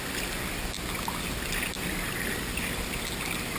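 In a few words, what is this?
kayak paddle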